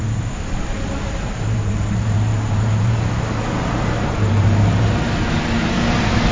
Sound effects > Vehicles
Crickets Interupted by Amazon Van 07142025
Crickets start but are interrupted by an Amazon van in Davis.
Amazon, van